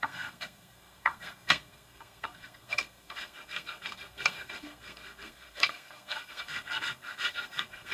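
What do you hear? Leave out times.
Spine of a knife blade scraping the factory varnish off a store-bought wooden axe handle down to bare wood, in a long series of short, sharp strokes, sometimes in quick runs.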